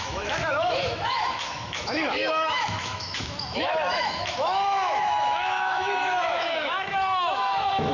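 Basketball game on an indoor hardwood court: a ball dribbling and players' sneakers squeaking on the floor, with a dense run of rising-and-falling squeaks from the middle until shortly before the end.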